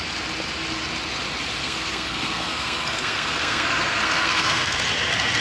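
HO scale model freight train rolling along the track: a steady rolling hiss of small metal wheels on the rails that grows gradually louder as the cars pass, with a thin steady whine coming in near the end.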